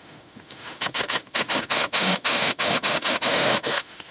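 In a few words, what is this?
cordless drill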